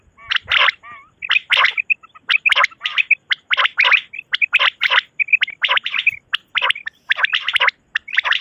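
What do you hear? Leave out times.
Common quail (batair) calls from a hunting lure recording, played to draw quail into nets: rapid runs of short, high notes repeated almost without pause, with only brief breaks.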